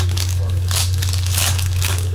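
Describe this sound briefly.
Plastic shrink wrap being pulled off a trading card box and crumpled in the hands: a run of sharp, irregular crinkles and tearing. A steady low hum runs underneath.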